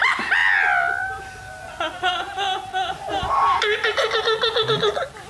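Women laughing hard: a high squealing laugh at first, then a rapid run of ha-ha laughs from about one and a half seconds in.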